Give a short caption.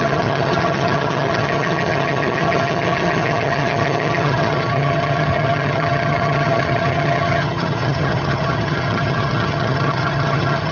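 Metal lathe running under power with its motor and gear train humming and whining steadily while single-point cutting a 9 TPI stub thread on an O1 tool-steel rod.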